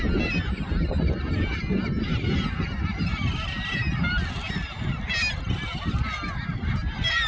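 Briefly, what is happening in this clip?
A gull colony calling.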